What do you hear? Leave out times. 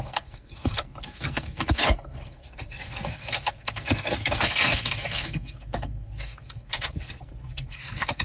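Paper envelope being torn open and the paper crinkled by hand, in two spells of tearing and rustling with a single sharp snap between them.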